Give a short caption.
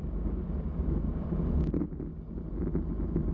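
Loud wind buffeting a GoPro's microphone on a bicycle coasting downhill at about 45 km/h, with scattered small clicks.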